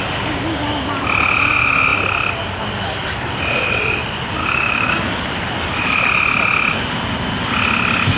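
Repeated animal calls, about seven, each held at one steady pitch for up to a second, coming at irregular intervals over a steady background hiss.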